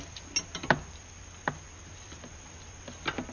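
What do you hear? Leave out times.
Sparse light metallic clicks and taps from a ring spanner working a brake caliper's bleed nipple during brake bleeding.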